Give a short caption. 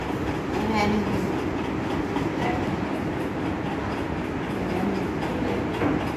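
Steady rumbling background noise, with faint voices heard briefly a few times.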